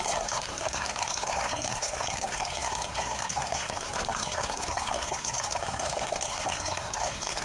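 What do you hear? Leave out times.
Garden fountain water trickling and splashing steadily.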